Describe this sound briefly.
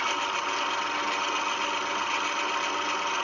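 80 kg electric winch running with a steady whine.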